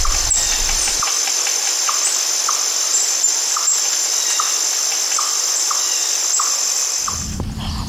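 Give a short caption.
Steady high chorus of night insects.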